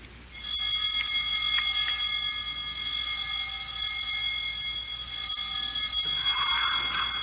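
Altar bells rung at the elevation of the consecrated host: a sustained high ringing of many clear tones that starts about half a second in and fades near the end. The ringing marks the moment the host is shown to the people.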